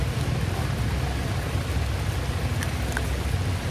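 Steady rain falling on wet ground, an even hiss over a low rumble, with a couple of faint drop ticks about three seconds in.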